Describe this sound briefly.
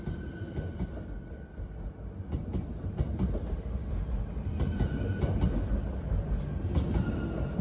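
Electric multiple unit passing close by on the station track, with the steady whine of its traction motors over the rumble of wheels on the rails.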